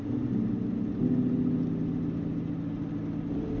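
Chevrolet Suburban's small-block V8 running steadily as the truck cruises, a low drone that gets a little fuller about a second in.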